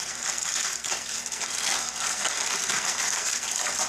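Plastic zip-top bag holding seasoned flour and chicken thighs being shaken and handled to coat the chicken: continuous crinkling of the plastic with a fine, dense patter.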